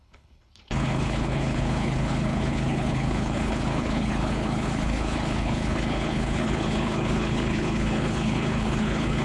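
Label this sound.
engine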